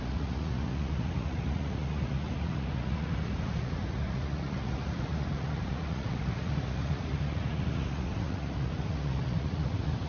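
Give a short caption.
Steady rush of turbulent floodwater churning below a dam spillway, with water pouring from an outlet into the basin.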